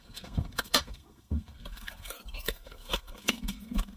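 Scattered light clicks, taps and scrapes as fingers and a metal pry tool work at the edge of the internet radio's thin stuck-down metal front grille panel, with a few soft knocks in the first couple of seconds.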